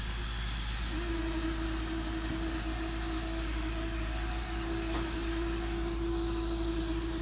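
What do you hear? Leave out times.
Diesel engine of a trailer-mounted concrete mixer pump running steadily under load while concrete is pumped, with a steady whine that cuts out briefly a few times.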